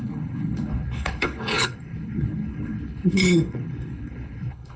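A metal spoon knocking and scraping in a large stone-coated pan while food is dished out: two sharp clicks, a short scrape, then one louder ringing clink about three and a half seconds in.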